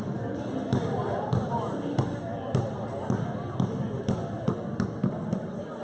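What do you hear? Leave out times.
Basketball dribbled on a hard gym floor close by, each bounce a sharp slap with a short echo.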